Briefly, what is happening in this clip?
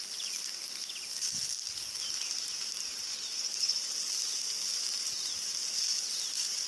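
Food frying in a small pan on a camping gas stove: a steady high sizzle with fine crackles.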